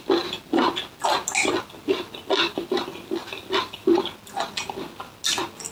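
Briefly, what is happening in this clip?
Close-miked mouth sounds of a person chewing a mouthful of rice and stew.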